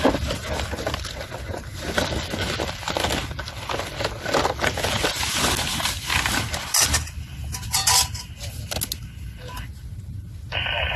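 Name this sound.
rustling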